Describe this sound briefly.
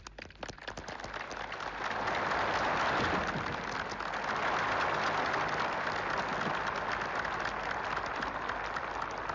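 Audience applauding.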